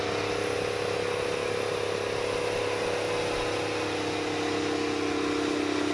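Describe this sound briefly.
Big Bud four-wheel-drive tractor diesel engines running steadily under load while pulling moldboard plows.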